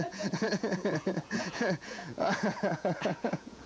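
Two men laughing hard together: quick runs of chuckles, over and over without a pause.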